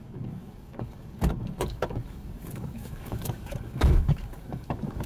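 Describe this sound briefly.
Knocks and thuds against a car's bodywork during a struggle on and around the hood, with four sharp, loud hits among many smaller knocks.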